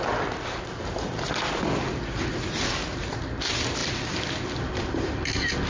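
Scattered light rustles and clicks from handling, with a sharper tick about three and a half seconds in.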